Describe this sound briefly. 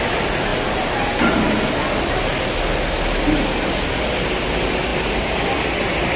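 Steady rush of running water, as from a small artificial waterfall feeding a fish pool.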